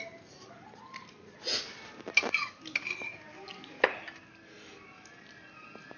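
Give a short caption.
A metal spoon clinking against ceramic dinner plates in a handful of sharp, irregular clinks.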